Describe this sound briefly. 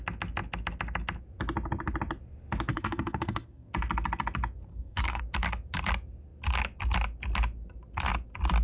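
Typing on a custom 60% mechanical keyboard with Zealios v2 tactile switches (lubed and filmed), PBT keycaps, a polycarbonate plate and an ABS plastic case.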